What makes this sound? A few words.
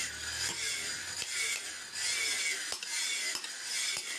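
scraping tool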